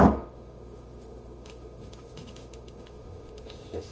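Two sharp clacks in quick succession at the start, then faint small clicks and rustling as craft wire and tools are handled on a cutting mat.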